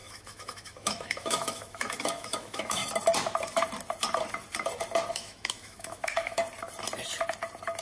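Wooden spatula beating choux paste in a stainless-steel saucepan: rapid, irregular scraping and knocking of wood against the pan as the thick dough is worked until it comes away from the sides.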